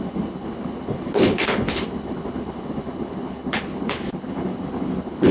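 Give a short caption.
A British Shorthair kitten's paws and claws skittering and tapping on a wooden floor as it chases a small toy mouse. Scattered clicks and scrapes.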